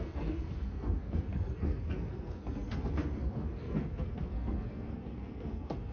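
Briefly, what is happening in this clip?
Vintage steam locomotive No. 7 approaching and passing close by on the track, growing steadily louder until it is alongside, with steam hissing and a quick, dense clatter of wheels and running gear.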